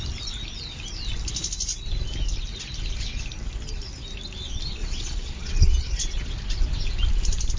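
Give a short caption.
A flock of European goldfinches of the large Mayor type twittering and chirping continually, many short quick calls overlapping.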